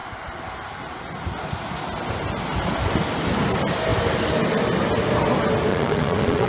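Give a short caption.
Seibu 20000-series electric train approaching and passing close by.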